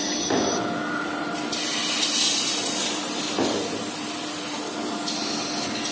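Automatic maxi roll band saw cutting machine running: a steady hum with a hiss that swells about one and a half seconds in, and two sharp clacks about three seconds apart.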